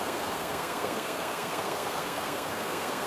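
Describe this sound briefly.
Steady rushing of flowing water, an even unbroken wash with no change over the whole stretch.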